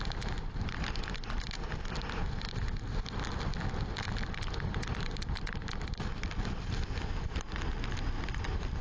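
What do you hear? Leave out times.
Typhoon wind and driving rain: a steady low rumble of gusts buffeting the camera's microphone under a dense patter of rain and spray striking the camera, with the rough sea surging beneath.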